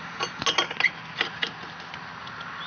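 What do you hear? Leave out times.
Scattered light metallic clicks and clinks of a hand tool and small parts being handled on a leaf blower's plastic and metal housing, over a faint steady low hum.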